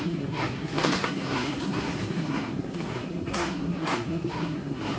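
Close-up chewing of crunchy puffed wheat snack chips (Sabritones chile and lime), a run of short, crisp crunches at an uneven pace.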